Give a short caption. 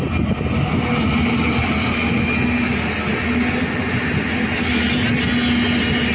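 Hyundai Robex 215 crawler excavator's diesel engine running steadily under load as it digs and lifts mud, with a constant low hum.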